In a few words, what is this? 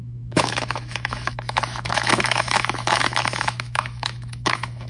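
wrapper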